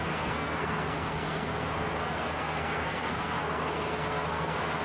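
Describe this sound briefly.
ATR 72 turboprop running its two propeller engines on the runway for departure: a steady, loud drone with a low propeller hum.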